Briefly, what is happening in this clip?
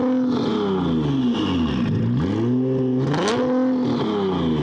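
Nissan GT-R R35 twin-turbo V6 idling and being revved in quick blips from a standstill, about eight rises and falls in pitch, with sharp cracks from the exhaust at some of the peaks.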